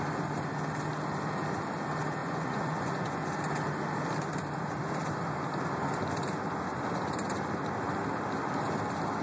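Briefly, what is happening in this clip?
Running noise of a small transit bus on the road heard from inside the passenger cabin: a steady drone of engine and tyres with occasional clicks.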